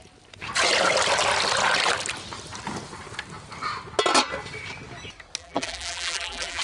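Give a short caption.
Water poured into a large aluminium cooking pot in two pours.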